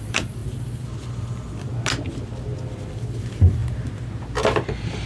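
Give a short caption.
Trading cards being handled: a few sharp taps and clicks as cards are set down and squared.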